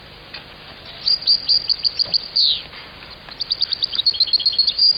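European goldfinch twittering, faint: two runs of quick high chirps, the second longer and busier, with a falling note at the end of the first.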